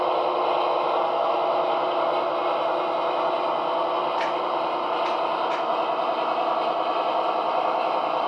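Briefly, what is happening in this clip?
Gauge 0 model train running along the layout track: a steady mechanical rolling and motor noise.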